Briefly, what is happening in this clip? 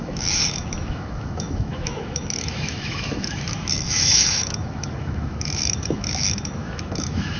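Spinning reel clicking in short rasping bursts, several times, while a hooked fish is played on a bent rod, over a low steady rumble of water and wind.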